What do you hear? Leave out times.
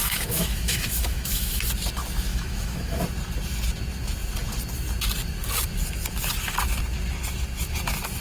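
Paper inner sleeve and disc packaging being handled: scattered rustles and light clicks over a steady low background hum.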